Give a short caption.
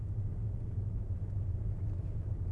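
Steady low rumble of a car driving.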